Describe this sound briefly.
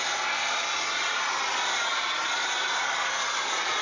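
Pressure washer foam cannon spraying soap foam in a loud, steady hiss. The hiss wavers slowly in tone as the spray sweeps across the surface.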